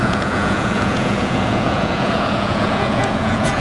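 Steady road and wind noise inside the cabin of a moving SUV, an even rushing sound with no breaks.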